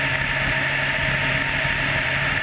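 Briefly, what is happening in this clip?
Helicopter in steady cruise flight: a constant drone of rotor and turbine engine noise with a steady whine, unchanging throughout.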